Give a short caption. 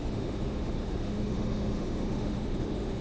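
Semi truck cruising on a snow-covered highway, heard inside the cab: a steady low drone of the engine and tyres.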